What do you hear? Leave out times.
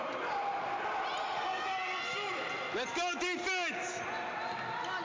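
Sounds of basketball play on a hardwood gym floor: the ball bouncing and sneakers squealing, echoing in a large hall, with voices around the court.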